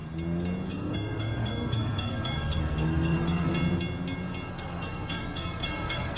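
Railroad crossing bell ringing in rapid, even strikes, over the deep rumble of a diesel locomotive engine that grows louder about halfway through.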